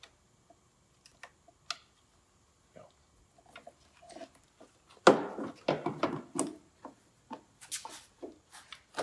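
Clicks, knocks and clatter of a Porsche 911's front turn-signal housing and amber lens being handled and pushed into the fender's signal light recess, with a burst of louder knocks about halfway through.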